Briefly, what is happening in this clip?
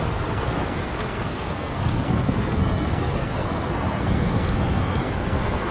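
Heavy rain pouring down on trees, leaves and grass.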